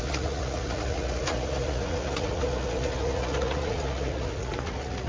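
Power liftgate motor of a 2022 Toyota RAV4 whirring steadily as the liftgate closes, its pitch sagging slightly near the end.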